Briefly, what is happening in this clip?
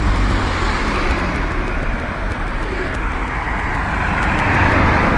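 Cars driving past one after another on the road, engine and tyre noise rising and falling.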